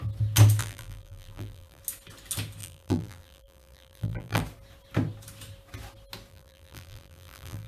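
Irregular plastic clicks and knocks from a Razer BlackWidow Ultimate mechanical keyboard being handled and pressed, the louder ones in the first half, fainter ticks after. A faint steady hum runs underneath.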